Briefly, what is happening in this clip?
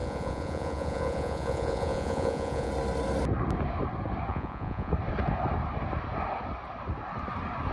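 A small diesel switcher locomotive's engine running.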